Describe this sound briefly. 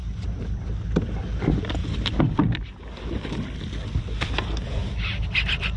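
Gear being handled in a plastic fishing kayak as a landing net is grabbed.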